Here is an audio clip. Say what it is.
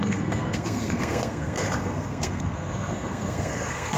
A fs powerslide done with a skateboard on polished concrete, emiting that classic scratchy delicious sound
field, Powerslide, skate, recording, skateboard, skateboarding